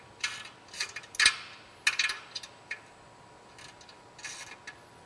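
A wrench tightening the bolts that hold a car wash side brush hub to its motor shaft: short, sharp metal clicks and clinks in irregular bursts, about eight in all.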